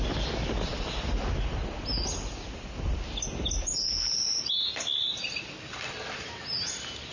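Small songbirds chirping: several short, high whistled notes in the second half, over a low rumble in the first half.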